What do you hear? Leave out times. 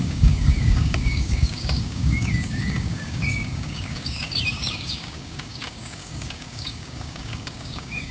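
Birds chirping and calling off and on over a steady low rumble that swells now and then.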